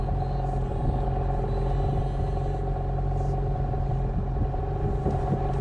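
Boat's outboard motor running steadily at low speed, a constant hum with a few held tones and no change in pace.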